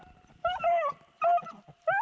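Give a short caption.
Rabbit hounds baying.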